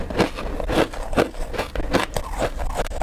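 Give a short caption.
Close-miked scraping and crunching of pink frost ice: a metal spoon scraping through the frost, and mouthfuls of frost and hard ice crackling and crunching between the teeth in dense, rapid crunches throughout.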